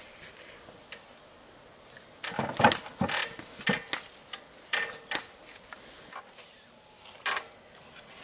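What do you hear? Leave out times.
A knife cutting raw beef leg meat on a metal platter, with scattered knocks, clicks and wet tearing sounds of the meat being worked.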